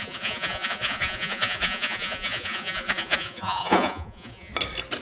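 Wire balloon whisk beating cream by hand in a ceramic bowl: a fast, steady clatter of wire against the bowl. It breaks off briefly about four seconds in, then starts again.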